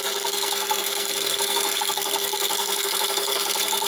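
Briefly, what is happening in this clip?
A wire balloon whisk beating rapidly against a stainless steel mixing bowl, a fast, even clatter of strokes. This is the eggs being tempered: whisked without stopping while the warm cream goes in a little at a time, so they don't cook.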